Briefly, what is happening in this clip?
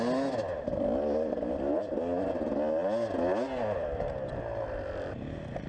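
Enduro dirt bike engine under way on a trail, its revs rising and falling over and over, with scattered knocks and rattles.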